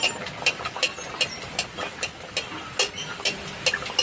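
Metal spatula tapping and scraping against an iron kadai about two to three times a second while hot oil is splashed over a stuffed paratha deep-frying, with the oil sizzling faintly underneath. One stroke about three seconds in is the loudest.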